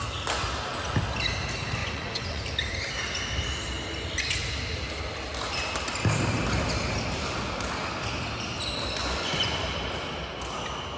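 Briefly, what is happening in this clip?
Badminton rackets striking shuttlecocks and shoes squeaking on the court mats, from several games at once, echoing in a large hall.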